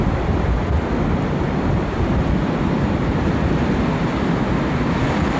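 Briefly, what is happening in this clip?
Shallow surf washing over flat wet sand.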